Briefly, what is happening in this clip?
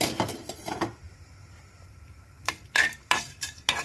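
Metal spoon scraping and clinking against a small metal pan as black peppercorns and cumin are stirred in hot ghee, with a light sizzle beneath.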